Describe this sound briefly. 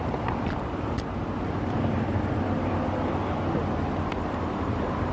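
Steady rumble of an idling car, heard from inside the car, with a few sharp clicks.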